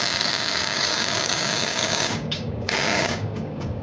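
MIG welding arc crackling and hissing steadily as wire feeds into the weld. About two seconds in it breaks off, starts again briefly, and drops away near the end as the arc is stopped and struck again.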